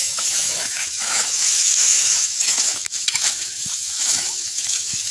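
Grass and dry fallen leaves rustling and crackling in short irregular bursts as someone moves through the undergrowth, over a steady high hiss.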